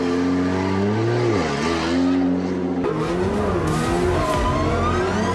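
Nissan 200SX drift car's engine revving, its pitch swelling up and down a few times. About three seconds in it turns rougher, with a rising whine near the end as it accelerates.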